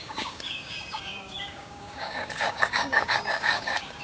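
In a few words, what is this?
chicken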